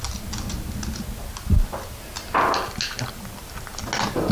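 Light, scattered clicking and tapping from small dogs moving about and playing, with one dull thump a little under two seconds in.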